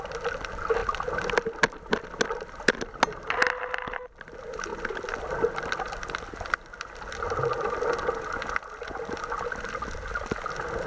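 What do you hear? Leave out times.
Muffled underwater water noise picked up by a camera held under the surface: steady gurgling and sloshing.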